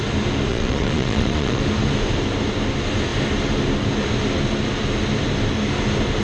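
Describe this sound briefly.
Steady rushing airflow around the canopy of an engineless Schweizer SGS 1-26E glider as it lands and rolls out on the runway, with a steady low hum under it.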